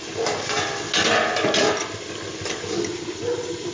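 Metal spatula scraping and clinking against a steel lid and pan, loudest between about one and two seconds in, over the low sizzle of chicken and potato curry cooking down under the lid as its water dries off.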